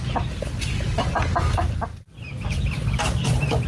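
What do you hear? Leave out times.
Chickens clucking faintly in the background: a run of short calls.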